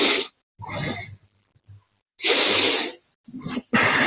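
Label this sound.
breathing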